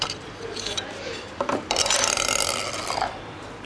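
Hand-handling noise of a spinning reel and fishing line: a few sharp clicks, then a longer rubbing, scraping sound in the middle.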